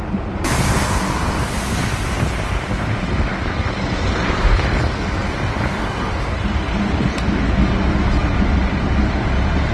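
Steady outdoor city noise of distant road traffic with a low rumble, growing brighter about half a second in.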